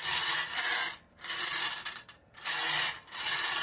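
Bingo balls rattling and tumbling inside a hand-cranked wire bingo cage as it is turned, in several surges with short pauses between.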